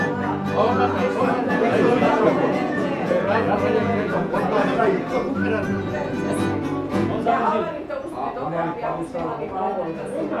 Bratislava, Drevená dedina - Trampský večer - Tramp evening
Every wednesday evening Bratislava‘s Tramps are gathering in some of the few remaining long standing pubs to celebrate their tradition, drinking and singing together.